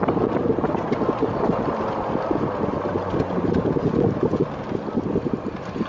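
Wind buffeting the microphone of a slowly moving vehicle, over a steady vehicle hum. The noise eases toward the end.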